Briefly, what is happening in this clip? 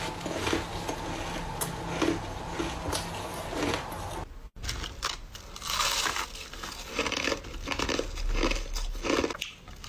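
A person biting and chewing crushed ice close to the microphone, each bite a crisp crunch.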